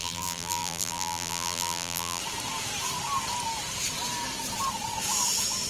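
Several caged zebra doves (perkutut) cooing together, overlapping strings of short arched coos at about the same pitch, over a steady background hiss.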